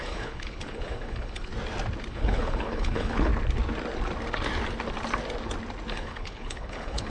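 Mountain bike being ridden up a rough dirt trail: steady tyre and wind rush with frequent clicks and rattles from the bike, picked up by a chest-mounted action camera.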